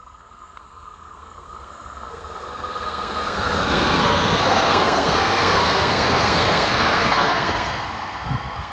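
SNCF AGC regional multiple unit passing at speed on the line: a rushing noise of wheels on rail that builds as it approaches and stays loud for several seconds as the cars go by, then eases.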